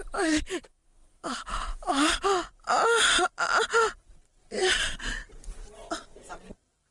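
A woman's breathy moans, sighs and gasps, a series of short vocalisations one after another, fading out near the end.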